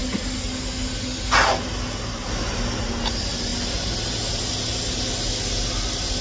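Graffiti-removal machine working its enclosed cleaning head over a rendered wall: a steady hiss with a low hum under it. A short, louder whoosh comes about one and a half seconds in.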